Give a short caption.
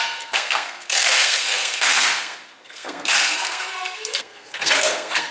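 Irregular metallic clanking, rattling and scraping from an engine hoist's chains and hand tools as a car engine is unbolted and lifted out of the engine bay.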